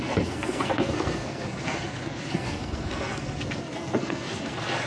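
Steady wind on the microphone and water noise around two boats lying alongside each other, with a faint low hum. A couple of sharp knocks about half a second and a second in.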